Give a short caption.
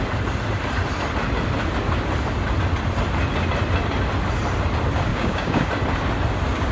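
Freight train's double-stack container cars rolling past.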